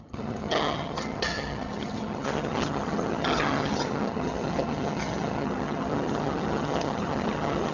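Chocolate-and-biscuit mixture being scooped by hand from a pot into a plastic-film-lined loaf tin: repeated knocks and crinkles of the pot and film. Under them, a steady machine hum starts just after the beginning.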